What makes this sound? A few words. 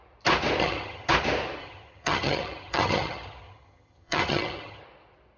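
pistol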